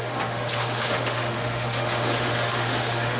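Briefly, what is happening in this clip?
Office photocopier running a copy: a steady low hum with light clicking from the mechanism.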